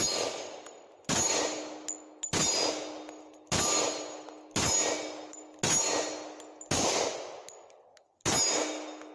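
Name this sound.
pistol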